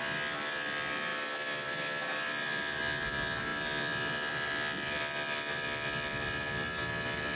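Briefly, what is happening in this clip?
Andis five-speed electric dog clippers running steadily while clipping a shih tzu's coat.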